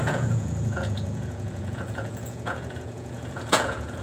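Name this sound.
plastic spoon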